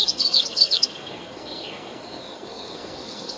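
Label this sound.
bird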